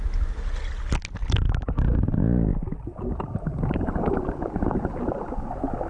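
Sea water heard through a GoPro action camera held underwater: muffled, low churning and gurgling with scattered knocks. The camera plunges in with a splash about a second in, and the sound goes dull and bassy from then on.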